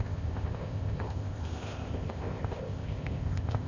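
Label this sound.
truck engine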